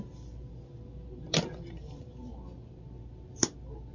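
Three short clicks and knocks of small makeup items being handled, over a quiet room hum: a faint one at the start, a louder knock about one and a half seconds in, and a sharp click near the end.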